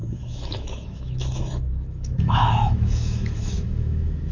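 A person eating rice from a bowl with chopsticks: chewing, with chopsticks scraping the bowl as rice is shoveled into the mouth, and one louder noise about halfway through.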